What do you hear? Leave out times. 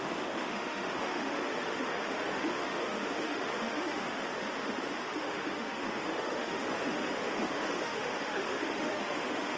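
Ocean surf washing in over a rocky shoreline: a steady rush of water noise with no distinct breaks.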